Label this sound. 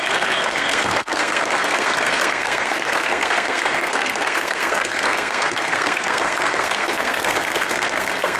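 audience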